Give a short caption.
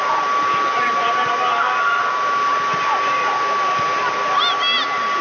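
Steady whine and rush of an air-supported sports dome's inflation blower fans, with a constant high tone. Players' shouts and voices come and go over it.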